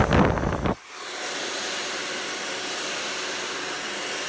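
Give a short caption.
Handheld hair dryer blowing steadily while hair is blow-dried with a brush.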